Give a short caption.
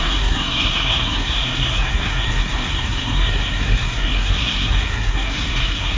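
Kawasaki KFX400 ATV's four-stroke single-cylinder engine running steadily while riding a dirt trail, its pitch rising and falling gently with the throttle.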